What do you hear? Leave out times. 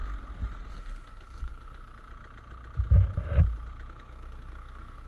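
Dirt bike engine revving up and down on a rocky singletrack climb.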